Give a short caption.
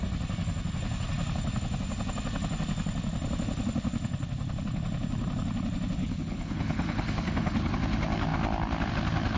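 Helicopter rotor and turbine noise, loud and steady with a fast rotor chop and a thin high whine.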